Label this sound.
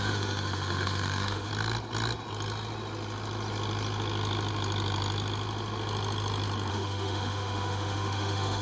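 tractor engine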